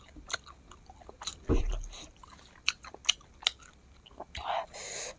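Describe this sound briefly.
Mouth sounds of someone eating fried meatballs in sauce: chewing and biting, with many scattered wet clicks and smacks. One dull thump.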